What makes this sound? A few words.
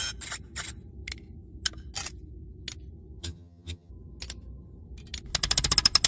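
small engine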